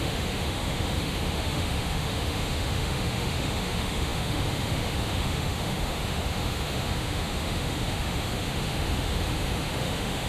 alexanderplatz, sa. 14.06.2008, 17:20
very intense exhaust-air plant, malodour of the restaurant 200m above
Berlin, Deutschland, 14 June 2008